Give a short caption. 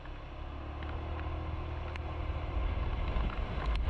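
A motorcycle being ridden on the road: the engine is running under heavy wind rush on the microphone.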